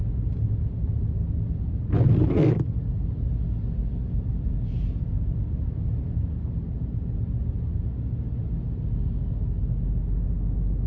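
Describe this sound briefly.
Steady road and engine rumble of a car driving on a wet highway, heard from inside the cabin.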